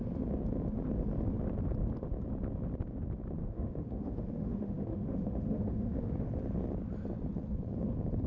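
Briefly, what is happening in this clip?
Steady wind rushing over the microphone of a camera on a moving road bicycle, a loud, even rumble with no break.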